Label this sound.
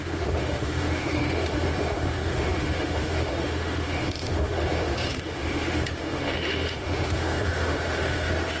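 engine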